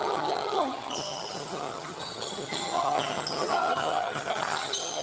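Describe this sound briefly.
Indoor basketball game: the ball bouncing on the court, with players' voices calling out throughout, echoing in the gym.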